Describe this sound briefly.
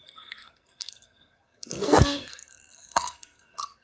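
Close-up handling noise from a phone: scattered small clicks, taps and rustles.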